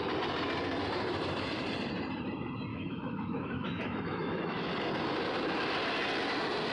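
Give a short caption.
Freight cars rolling past close by (gondolas, a tank car, covered hoppers): a loud, steady roar of steel wheels on the rails.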